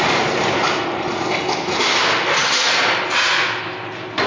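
Poreba TR-70B engine lathe running under power: a steady hum under loud gear clatter that swells and fades several times. A single sharp clack near the end.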